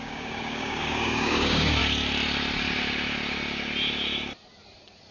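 Motorcycle engine running as it passes close by, loudest about one and a half seconds in. It cuts off suddenly about a second before the end, leaving faint background.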